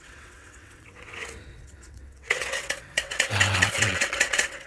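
Ice rattling and clinking inside a metal cocktail shaker tin while a shaken cocktail is double-strained through a fine-mesh strainer. The rattling starts about halfway through, after a quiet first half, and comes as a quick, dense run of clinks.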